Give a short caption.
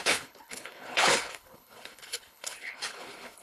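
Handling noise of a metal desktop computer case and its power cables.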